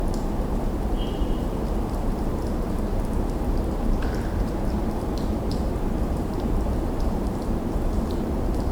Moscow, B. Kozikhinskiy side-street - Big freeze is out!
Thaw after Big freeze.
Marantz PMD-661 int. mic.
15 February 2012